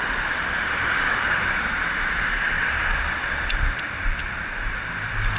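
Steady city traffic noise from cars passing on the road beside the camera, with low wind rumble on the microphone. There are a couple of short clicks about three seconds in.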